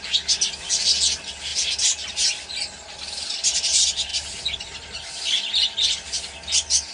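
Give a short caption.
Budgerigars chattering: a dense, continuous stream of rapid chirps, warbles and squeaky notes from several birds.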